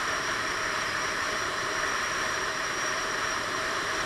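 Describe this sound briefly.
Steady rush of wind and road noise on a helmet-mounted action camera while riding a Piaggio Beverly 500 scooter at road speed.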